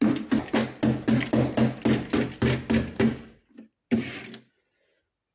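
Ice being chipped from the wall of a chest freezer with a hand tool: quick, even strikes about four or five a second for some three seconds, then one more strike about a second later.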